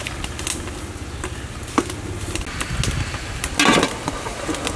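Light metallic clinks of a spoon and lid against a large aluminium cooking pot, with a louder clatter of several clinks about four seconds in.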